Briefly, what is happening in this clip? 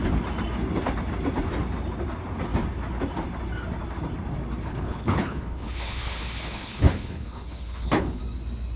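Latvian DR1AM diesel multiple unit rolling slowly into the platform, with a steady low rumble and irregular clacks from its wheels over the rail joints.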